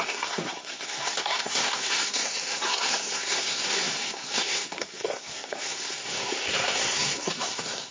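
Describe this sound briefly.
Packaging crinkling and rustling as a box is unpacked by hand.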